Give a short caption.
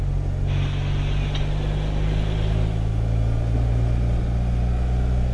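Motorcycle engine running at a steady cruise under wind and road noise, its note sagging slowly.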